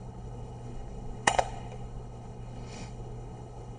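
A metal spoon clinks against a stainless steel pan while diced peppers are spooned out: one clink about one and a half seconds in and two quick ones near the end, over a faint steady hum.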